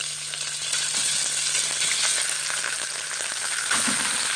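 Raw lamb flap pieces sizzling and crackling as they land in a hot oiled wok for stir frying: a steady loud sizzle with fine spattering crackles.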